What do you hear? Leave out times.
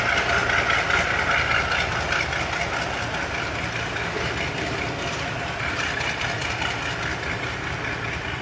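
Class 42 Warship diesel-hydraulic locomotive's engines running as it pulls slowly away, the sound steadily fading with distance.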